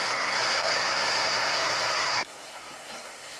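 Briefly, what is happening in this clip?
Small narrow-gauge diesel locomotive running along the track.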